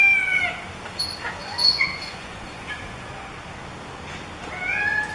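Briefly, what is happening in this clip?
Cat meows played through a phone's small speaker.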